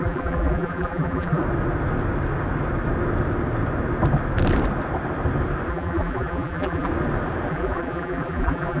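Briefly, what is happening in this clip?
Steady road and engine noise inside a car's cabin at highway speed.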